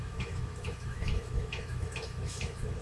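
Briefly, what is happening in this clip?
Kitchen knife cutting tofu into small pieces on a cutting board.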